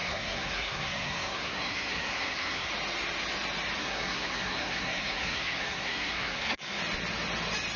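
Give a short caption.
Sawmill band saw running steadily while sawing a teak log: a loud, dense, continuous machine noise.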